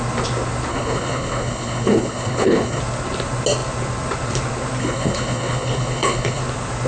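A metal fork clicking against a dinner plate four sharp times while someone eats, with a couple of softer, duller sounds earlier on. A low steady hum sits underneath.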